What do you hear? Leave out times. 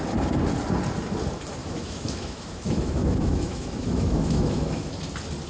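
Rolling thunder over steady rain.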